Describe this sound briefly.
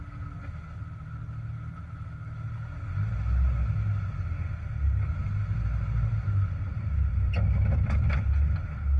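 Jeep TJ engine running at low speed as it crawls over a rocky creek bed, a low rumble that swells and eases.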